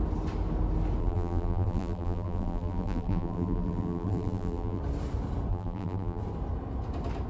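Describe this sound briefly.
Route bus driving, heard inside the cabin: a steady low rumble of engine and road noise with a faint whine that shifts in pitch, and a few light rattles.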